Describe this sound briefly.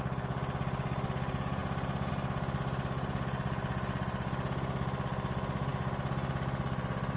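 Briggs & Stratton 18.5 hp Intek engine on a Craftsman T130 riding mower, running steadily after its carburetor was ultrasonically cleaned to cure hard starting and surging.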